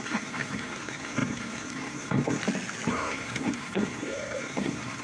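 A canoe being paddled hard: splashes of paddle strokes and sharp knocks of the paddle against the hull, the loudest knock about four seconds in. A few short calls that rise and fall are heard between the knocks.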